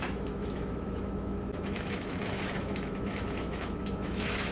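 Plastic zipper-lock bags holding marinating mushroom slices crinkling and rustling as they are handled and sealed, the crackling growing louder and quicker near the end as the bags are shaken.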